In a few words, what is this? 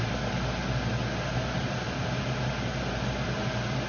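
room tone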